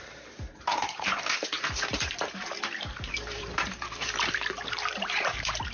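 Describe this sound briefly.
Water splashing and sloshing in an ice-fishing hole as a released walleye drops through it and thrashes.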